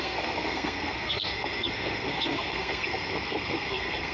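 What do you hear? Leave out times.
Bush ambience.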